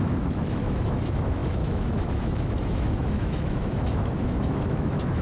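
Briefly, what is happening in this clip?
Heavy wind buffeting on the microphone over a Yamaha R6's inline-four engine running through an Akrapovic full exhaust at steady highway speed. The rumble of the wind covers most of the engine note, and nothing stands out from the steady noise.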